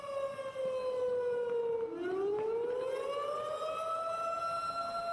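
Fire truck siren wailing loudly: its pitch slides down for about two seconds, swoops back up, then holds steady at the top.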